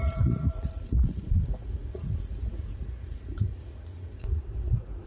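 A metal object struck once, ringing out and fading over about a second and a half, then scattered knocks and thumps of handling.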